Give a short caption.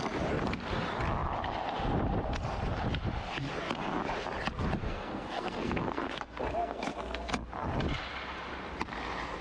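Ice hockey practice on the rink: skate blades scraping and carving the ice, with sharp clacks of sticks and pucks at scattered moments and players' voices.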